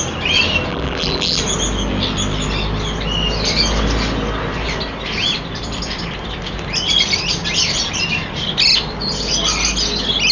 Sec., Bade Rd., Songshan Dist. - Bird Shop
Bird Shop, Traffic Sound
Zoom H2n MS + XY
23 September 2014, 12:50